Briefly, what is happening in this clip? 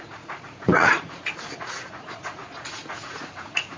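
A man breathing hard through his mouth, panting between mouthfuls, with small mouth clicks.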